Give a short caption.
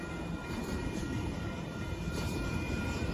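A BNSF double-stack intermodal train's container well cars rolling through a grade crossing: a loud, steady rumble of steel wheels on the rails. A few thin, steady high-pitched tones sit over the rumble.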